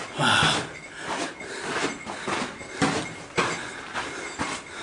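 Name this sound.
footsteps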